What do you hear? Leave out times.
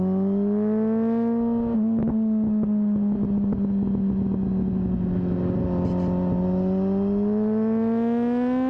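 Sport motorcycle engine at track speed, recorded on board.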